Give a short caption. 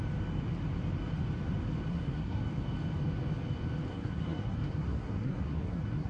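Steady in-flight cabin noise of an airplane: a deep rumble of engines and airflow, with a faint steady whine over it.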